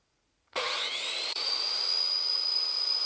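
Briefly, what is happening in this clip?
Corded circular saw with a Diablo Steel Demon 7¼-inch metal-cutting blade spinning up to a high whine and cutting through 1¼-inch galvanized steel tubing.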